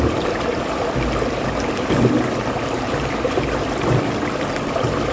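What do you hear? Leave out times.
Shallow stream rushing steadily over rocks.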